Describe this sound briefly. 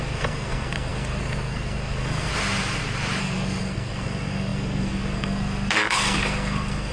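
A lawn mower engine drones steadily in the background.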